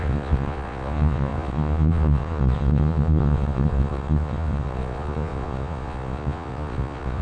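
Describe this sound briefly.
Wind buffeting the microphone in uneven gusts.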